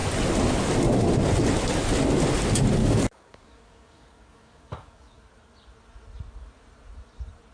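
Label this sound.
thunderstorm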